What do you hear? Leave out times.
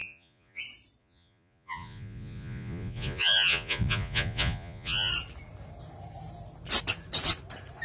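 Indian ringneck parakeet calling: two short soft calls.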